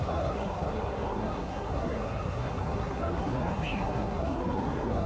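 Steady outdoor background rumble, with one short high bird chirp about four seconds in.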